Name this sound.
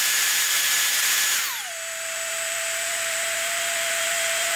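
hair straightener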